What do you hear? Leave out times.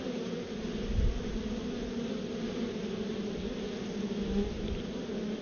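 Many honey bees buzzing steadily at a hive entrance: a continuous low hum with a higher overtone.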